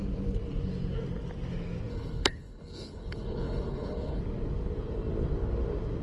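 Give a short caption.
Wind rumbling on the microphone of a moving bicycle.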